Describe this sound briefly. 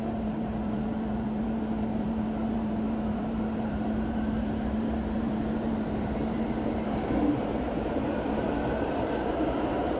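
Brasília Metro series 1000 electric train running through a tunnel, heard from inside the car.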